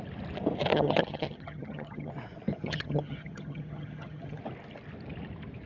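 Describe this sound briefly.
Wind and sea water lapping around a small outrigger boat, with scattered light clicks from a spinning reel being cranked and handled.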